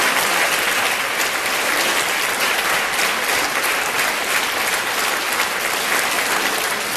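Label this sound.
audience applause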